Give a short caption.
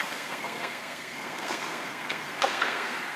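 Ice hockey shots in an echoing indoor rink.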